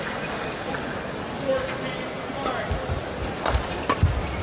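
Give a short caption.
A long badminton doubles rally: repeated sharp cracks of rackets striking the shuttlecock.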